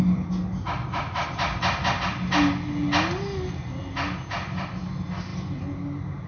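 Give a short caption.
Copper wire being handled and straightened by hand: a run of small clicks and rustles, with a few more clicks later, over a steady low background hum.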